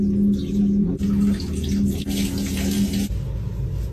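Water poured from a glass pitcher into a plant pot, a steady stream that stops a little past three seconds in.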